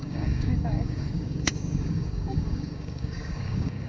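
Outboard motor idling in neutral, a low steady hum, with a single sharp click a little under two seconds in.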